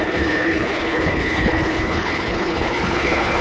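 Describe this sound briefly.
Boeing 747-400F's four jet engines running on the runway.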